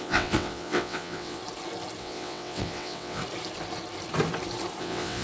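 A dish of chili con carne sauce simmering with a steady low hiss, while a ladle stirs in freshly added spice powder, knocking softly against the dish a few times.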